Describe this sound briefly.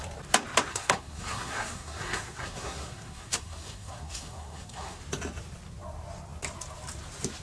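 A small shovel scraping and knocking in the ash and stones of a wood-burning stone fireplace, with scattered crackles from the fire.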